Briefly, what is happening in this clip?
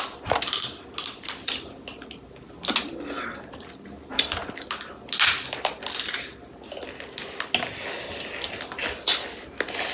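Close-up eating of crab legs: the shells crack and crunch between the teeth.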